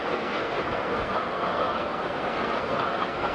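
Jet engines of an Airbus A380-861, four Engine Alliance GP7200 turbofans, running at takeoff thrust during the takeoff roll, a steady, even noise.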